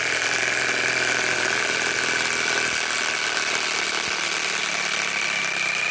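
Milwaukee M18 Fuel 2967-20 high-torque impact wrench running in reverse, backing a 6-inch lag screw out of a log. It runs steadily; near the end the pitch rises as the tool speeds up, then it stops suddenly.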